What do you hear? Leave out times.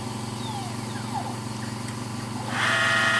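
Home-built CNC lathe working through an automatic bar-feed cycle.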